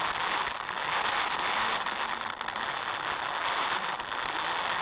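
HO-scale model locomotive running along its track, heard from a camera riding on it: a steady, loud whirring hiss from the motor and wheels, with faint scattered clicks.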